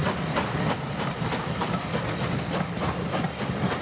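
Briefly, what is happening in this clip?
Steam locomotive starting a train away.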